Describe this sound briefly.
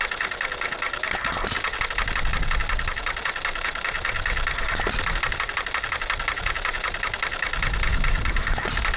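Jerry Howell Farm Boy model single-cylinder hit-and-miss petrol engine running.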